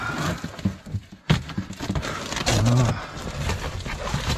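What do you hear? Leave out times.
Rustling and irregular knocks of someone moving about and handling things inside a small vehicle cab.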